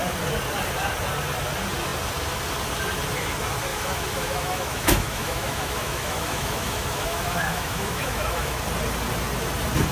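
A convoy of black passenger vans and SUVs driving slowly past, giving a steady low rumble of engines and tyres. One sharp knock sounds about four and a half seconds in.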